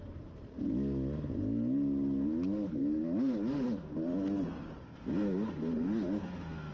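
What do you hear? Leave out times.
Beta 300 RR Race Edition's two-stroke single-cylinder engine revving up and down with quick throttle changes as the dirt bike is ridden.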